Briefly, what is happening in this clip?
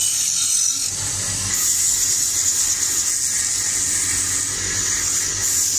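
Wood lathe running while a long turning gouge cuts into the spinning wood blank: a continuous hiss of shavings being peeled off over the hum of the lathe, rising and falling as the tool bites.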